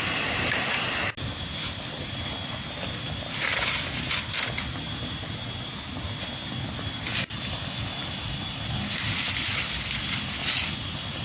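A pot of water and meat at a rolling boil on a camp stove, over a steady high-pitched insect drone from the surrounding forest. A few light clicks come about halfway through and again near the end.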